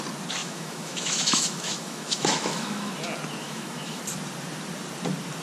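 Tennis ball struck by a racket with a sharp crack about two seconds in, the loudest sound. Fainter hits or bounces come about a second earlier and again near the end, over a steady low hum.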